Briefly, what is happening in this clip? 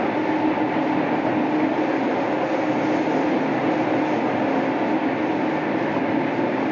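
Inside a JR Kyushu 103 series 1500-subseries EMU motor car under way: the steady running noise of wheels on rail, with the hum of its DC traction motors and gears holding a constant pitch.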